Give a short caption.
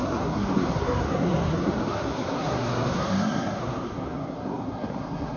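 Diesel city buses driving past: engines pulling away and climbing through the gears with rising engine notes.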